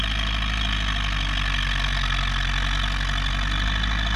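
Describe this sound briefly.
MTZ tractor's diesel engine running steadily under load while pulling a deep plough through the soil, growing gradually louder as the tractor comes closer.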